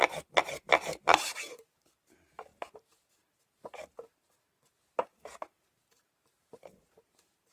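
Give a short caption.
Rudiger fire roll: a wooden block rubbed back and forth over a flat wooden board, rolling a cotton-and-wood-ash tinder roll between them to heat it by friction.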